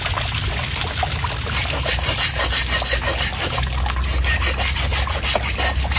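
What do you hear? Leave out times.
Water trickling steadily.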